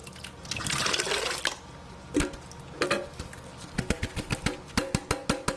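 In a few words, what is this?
pouring sauce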